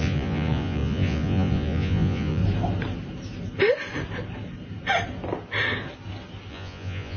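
A person chuckling softly a few times, over a steady low hum.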